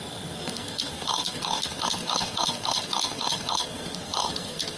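A quick run of short clicks, about three a second, from an iMac G3 and its mouse as menus and windows are clicked through with Mac OS Platinum Sounds enabled. The clicks don't keep pace with every item passed over: the Platinum Sounds lag, which the owner puts down to virtual memory.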